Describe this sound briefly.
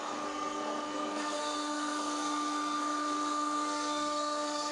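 Hydraulic power unit of a pedestal-mounted material handler running with a steady whining hum.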